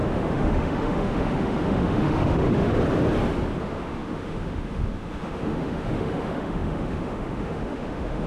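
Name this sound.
ocean waves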